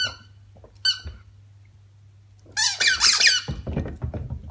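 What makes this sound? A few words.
squeaky toy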